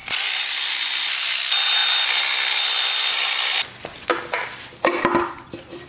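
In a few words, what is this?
cordless ratchet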